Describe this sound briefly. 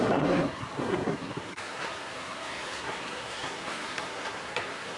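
Strong wind gusting on the microphone.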